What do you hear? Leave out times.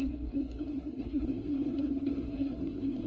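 Railroad speeder running along the track: a steady drone from its motor and steel wheels over a low rumble, with scattered clicks as the wheels run over the rails and crossing panels.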